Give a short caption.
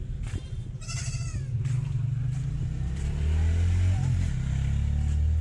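Young goats bleating.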